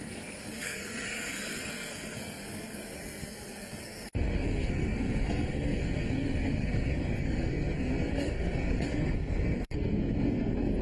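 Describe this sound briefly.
After a quieter start.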